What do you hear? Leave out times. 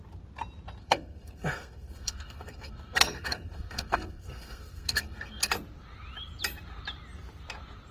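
Drum brake shoes and their spring hardware on a 1995 Ford F150's rear brake being worked into place by hand: irregular metallic clicks and clinks of metal on metal, over a steady low rumble.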